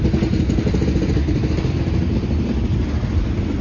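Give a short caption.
Loaded coal cars of a freight train rolling past close by at low speed: a steady rumble of steel wheels on rail.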